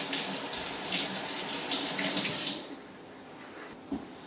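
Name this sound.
water faucet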